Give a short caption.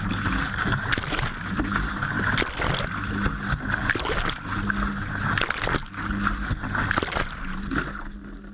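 Front-loading washing machine drum turning with water in it, heard from inside the drum: water sloshing and splashing over a steady motor hum, with many small knocks.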